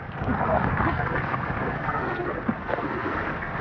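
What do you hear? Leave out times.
Steady rushing, gurgling water noise, with wind buffeting the microphone.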